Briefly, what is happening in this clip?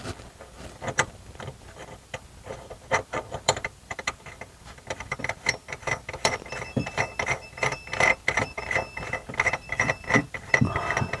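A metal mounting nut being screwed by hand onto a kitchen soap dispenser's threaded shank under the counter: irregular clicking and scraping of the nut and washer turning on the threads.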